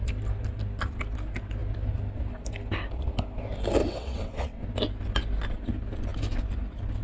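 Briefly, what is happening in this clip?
Close-up eating sounds: a metal spoon clinking and scraping against a stone mortar while scooping fried tofu in thin spicy sauce, with chewing in between.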